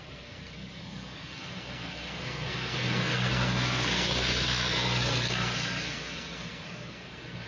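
A motor vehicle passing by, growing louder to a peak about halfway through and then fading away, with a steady engine hum underneath and another rising near the end.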